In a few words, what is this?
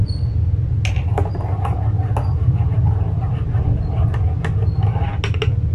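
spoon stirring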